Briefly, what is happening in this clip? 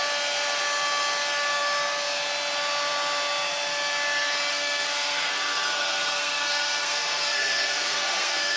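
Electric heat gun running steadily: the whine of its motor over the rush of its fan.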